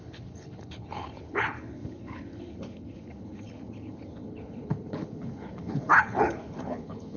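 Dogs barking in short, sharp barks: one about one and a half seconds in, then a run of several from about six seconds to the end. The later barks are alert barking at a squirrel beyond the fence.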